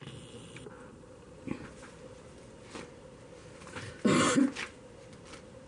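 A woman coughs once, short and sharp, about four seconds in, over quiet room tone with a faint steady hum.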